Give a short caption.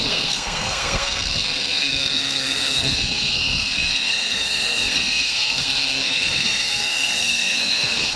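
Grinder cutting through the welded seams of a lighting ballast's metal case: a steady, loud, high-pitched grinding whine whose pitch wavers as the disc bites, easing off briefly a few times.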